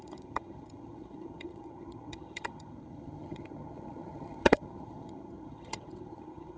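Scattered clicks and light knocks from a climber moving up a granite crack, his climbing gear and hands and shoes against the rock, with a sharp double click about four and a half seconds in, over a steady low rushing noise.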